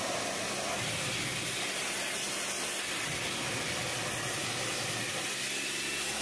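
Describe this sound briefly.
Pressure washer running steadily, its jet spraying water against a plastic spin-dryer tub and into its drum.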